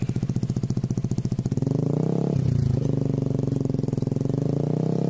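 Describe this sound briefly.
Single-cylinder automatic scooter engines idling through aftermarket racing slip-on exhausts.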